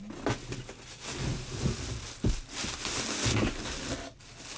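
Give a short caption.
Thin plastic bag crinkling and rustling as it is pulled off a cardboard box, with irregular bumps and scrapes of the box and bag on a wooden table.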